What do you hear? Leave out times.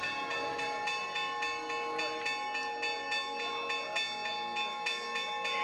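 Church bells pealing continuously in rapid, dense strokes, a clangour of several steady ringing tones.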